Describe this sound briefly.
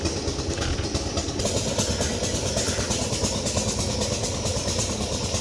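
A steady, low, engine-like mechanical drone running without a break.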